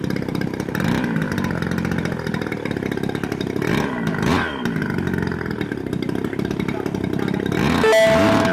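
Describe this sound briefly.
55cc gasoline engine of a large RC model aeroplane running on the ground with the propeller spinning.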